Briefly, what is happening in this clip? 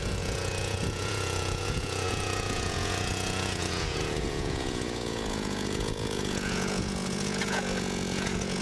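Handheld petrol ice auger engine running at high revs while drilling through lake ice.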